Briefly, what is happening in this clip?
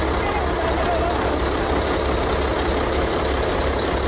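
Heavy tipper truck's diesel engine idling steadily, with a deep, even running sound.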